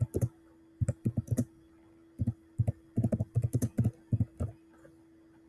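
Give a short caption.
Computer keyboard being typed on: runs of quick keystroke clicks with pauses between them, over a faint steady hum.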